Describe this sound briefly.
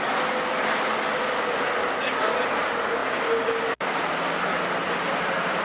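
Steady din of a covered station platform beside a standing Metra commuter train, with footsteps of people walking.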